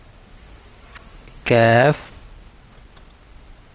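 Speech: a man says one Arabic letter name, drawn out on a steady pitch, about two seconds in. A faint click comes just before it.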